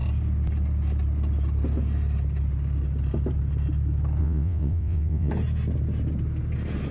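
Lifted Jeep Cherokee's engine running steadily at low revs as it crawls off-road over a dirt ledge, with scattered short creaks and knocks from the truck's suspension and body.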